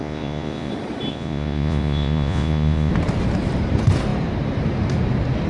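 Steady low rumble of city traffic, with a single sharp knock about four seconds in.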